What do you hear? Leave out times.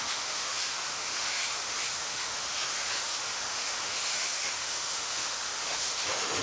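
Fire hose nozzle spraying a steady water jet onto burning debris: a loud, continuous hiss and splatter of water.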